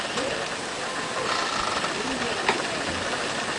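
Steady background hiss with faint, indistinct voices murmuring now and then.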